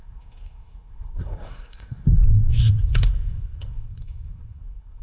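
Computer mouse clicking a few times at irregular intervals, with a single low thump about two seconds in that leaves a low hum fading away over the next two seconds.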